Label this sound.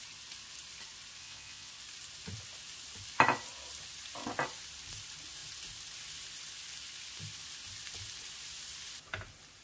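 frying food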